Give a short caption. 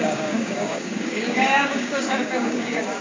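Indistinct men's voices talking at a low level, with a steady high hiss behind them.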